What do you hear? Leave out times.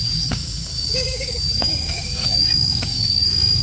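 Insects, cricket-like, droning steadily in one high, slightly wavering note, over a low rumble and a few faint clicks.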